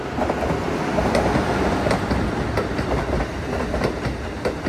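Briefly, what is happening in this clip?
Amtrak Acela Express trainset passing at restricted speed, its wheels clacking rhythmically over the many rail joints in the track under replacement.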